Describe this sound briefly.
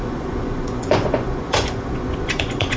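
Computer keyboard keys clicking.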